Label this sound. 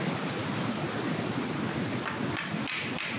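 hatchet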